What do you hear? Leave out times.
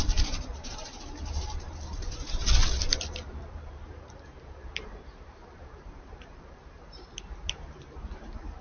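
Birds pecking and scraping at a wire suet cage right beside the camera.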